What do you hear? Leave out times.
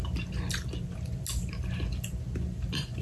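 A person sipping lemonade through a straw from a plastic cup.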